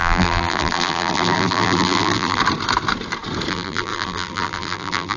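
Gravel crunching under the plastic wheels of a children's ride-on toy Jeep being pushed along: a dense run of small crackles that thickens about half a second in and eases off near the end.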